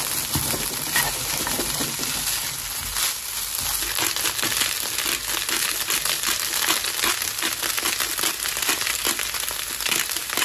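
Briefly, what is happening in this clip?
Fried rice with egg and vegetables sizzling and crackling in a hot nonstick pan, with the rustle and scrape of a spatula stirring and tossing the rice.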